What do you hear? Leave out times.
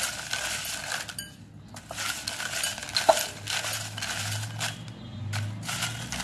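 Folded paper slips stirred and tossed by hand in a glass bowl.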